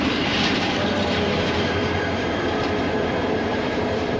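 Passenger train rolling in along the platform: a loud, steady rumble of the coaches and wheels.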